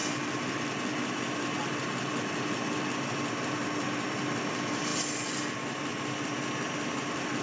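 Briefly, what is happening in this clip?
Sigma crankshaft belt-polishing machine running, its abrasive belts polishing the journals of a turning crankshaft: a steady machine hum with a constant tone.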